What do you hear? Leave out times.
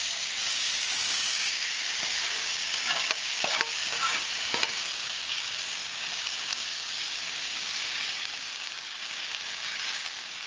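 Spiced gravy and fried carp pieces sizzling in a hot iron wok over a wood fire, with the clicks and scrapes of a slotted spoon stirring.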